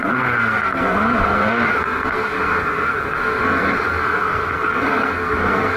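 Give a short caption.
Off-road vehicle engine running over a rough dirt track, its pitch rising and falling with the throttle, with clatter and rattling from the bumps.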